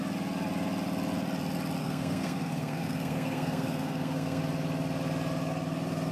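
Chevy pickup's engine held at a steady high pitch during a burnout, the rear tyre spinning, with a steady hiss beneath it.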